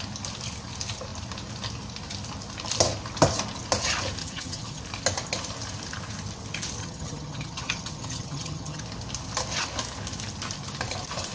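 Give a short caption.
Dried anchovies sizzling in hot oil in a wok as they are fried crisp, stirred and scooped with a wire-mesh strainer. Scattered clicks and taps of the metal strainer against the pan run through it.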